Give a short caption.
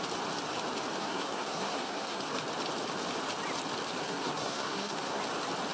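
Small stream tumbling down a rocky slope in a white-water cascade.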